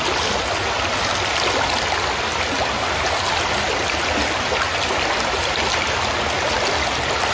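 Shallow river riffle rushing steadily over a rocky bed.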